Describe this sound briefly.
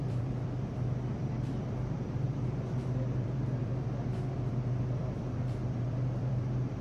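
SRT Red Line electric commuter train running between stations, heard from inside the carriage: a steady low hum and rumble.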